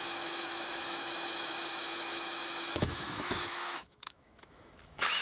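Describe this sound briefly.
Cordless drill with a Forstner bit boring a hole through the thick plastic wall of an EarthBox planter.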